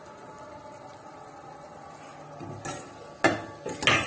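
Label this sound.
spoon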